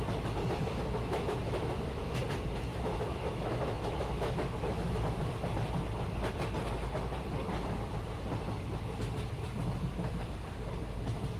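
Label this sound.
train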